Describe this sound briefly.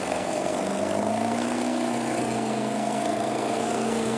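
Diesel mud trucks' engines running hard in deep mud.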